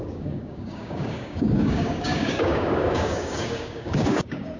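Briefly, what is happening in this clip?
Heavy barbell with bumper plates being power-cleaned and dropped onto rubber lifting mats: a series of heavy thuds and slams that echo in a large room.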